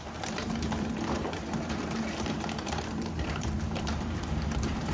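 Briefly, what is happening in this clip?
A fishing boat's engine running steadily, under a constant spatter of splashing water with scattered sharp knocks.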